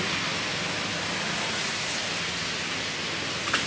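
Steady rushing noise of road traffic, with a vehicle engine's hum fading away over the first couple of seconds.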